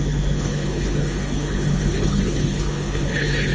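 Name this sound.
fly tying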